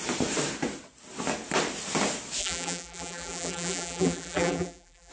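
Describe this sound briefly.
Husky puppy pawing and digging at a fabric dog bed: irregular scratching and rustling of the cushion, with soft knocks and scrapes.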